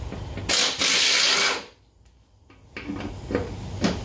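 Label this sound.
impact wrench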